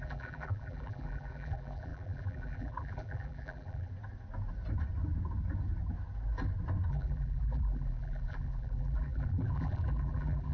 Utena, Lithuania, a piece of rusty wire
remains of the fence-wire surrounding the abandoned soviet era basin. contact mics